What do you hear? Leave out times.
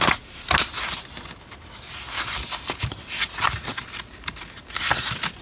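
Paper pages of a spiral-bound planner being turned and riffled by hand.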